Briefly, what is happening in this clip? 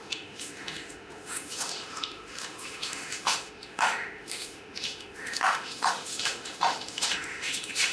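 Thick onion and gram-flour batter being beaten with a spoon in a steel bowl: irregular wet squelches and slaps.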